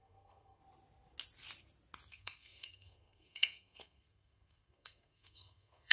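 Glossy slime being pressed and poked by hand: a run of sticky crackles and pops, with a louder burst near the end.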